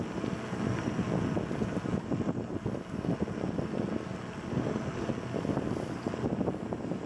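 Wind buffeting the microphone of a camera riding on a moving bicycle, a steady low rumble with constant small irregular rattles and crackles from the ride over the paved trail.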